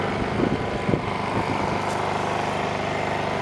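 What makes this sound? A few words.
engine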